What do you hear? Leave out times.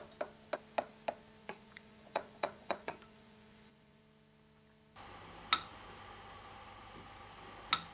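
Ornamental engine-turning lathe cutting metal.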